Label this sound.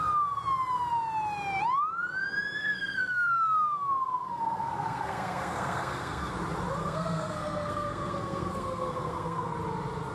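siren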